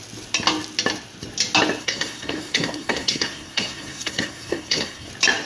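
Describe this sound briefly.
Onion and ginger sautéing in hot oil in a stainless steel pan: a steady sizzle.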